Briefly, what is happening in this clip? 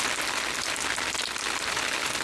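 Steady soft rain falling, with many scattered close drops ticking sharply on a surface.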